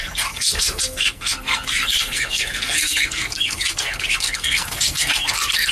Soundscapes > Nature
pássaros - birds
som de pássaros. sound of birds. Recorded on Thursday, April 25th, around 15:30 pm, with a cellphone microphone in the outdoors (mild weather conditions, with no to little wind), less than a meter away from the source.
field-recording, birds, nature